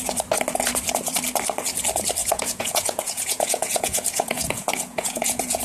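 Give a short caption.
Metal spoon stirring a wet, soapy glue slime base in a plastic bowl, mixing in olive oil: a rapid, irregular run of wet clicks and taps.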